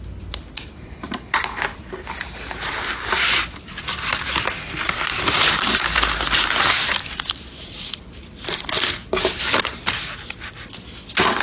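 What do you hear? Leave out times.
Paper being torn and crinkled as a homemade paper bag is opened, in long rustling stretches broken by clicks and taps of small objects being handled.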